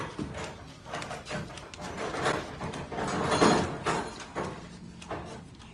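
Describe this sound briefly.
Footsteps of a person walking in sandals on a carpeted floor.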